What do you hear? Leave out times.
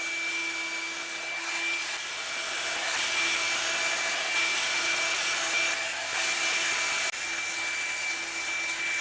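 Revlon One-Step Volumizer hot-air brush running on its low heat and airflow setting: a steady rush of blown air with a thin high whine and a lower hum from the motor.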